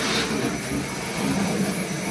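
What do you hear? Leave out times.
Vacuum cleaner running steadily with a high motor whine, its rushing noise swelling and easing as the nozzle is pushed back and forth over the floor.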